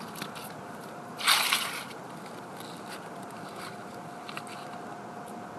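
Material rustling and scraping close against the camera's microphone, with a short louder rustle about one and a half seconds in and a sharp click near the end, over a steady low background hiss.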